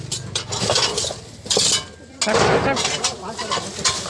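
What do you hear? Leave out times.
Garden rake scraping through dry leaves and rubble, with stones knocking and clinking against each other in a series of short, sudden scrapes and knocks.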